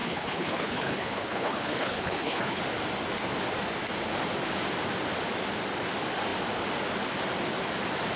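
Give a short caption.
Whitewater river rapids rushing: a loud, steady wash of moving water.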